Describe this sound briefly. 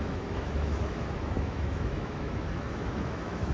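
City street ambience: a steady rumble and hiss of passing car traffic.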